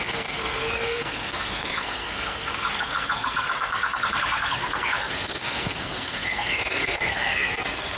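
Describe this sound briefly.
Jungle ambience with birds calling.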